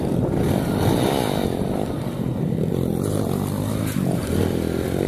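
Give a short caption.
Dirt bike engine running under way on a rough trail, its revs rising and falling with the throttle.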